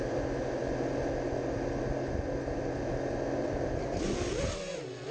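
Armattan Chameleon Ti FPV quadcopter's brushless motors and propellers running steadily at low throttle while it sits armed on the ground. About three and a half seconds in, the throttle comes up and the motor pitch swoops up and down as the quad lifts off.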